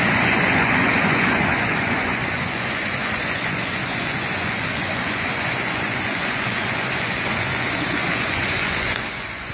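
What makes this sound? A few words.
fountain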